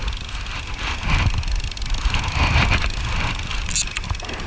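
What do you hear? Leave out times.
Wind rumbling on the microphone over open water, with handling knocks and clicks from a rod and conventional fishing reel being gripped.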